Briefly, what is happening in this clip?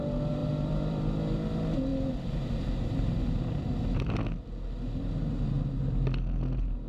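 A car engine heard from inside the cabin while driving hard on track.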